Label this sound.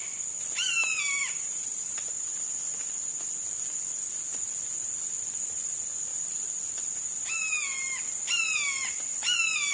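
hawk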